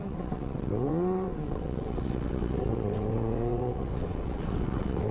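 Superbike engine revving while riding slowly: a quick throttle blip about a second in, then a longer climb in revs around three seconds in, over a steady low engine rumble.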